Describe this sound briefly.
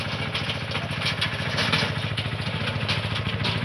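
Tomo Vinković 523 tractor's engine running steadily under load as it drives a rear rotary tiller through the soil, with a few brief knocks along the way.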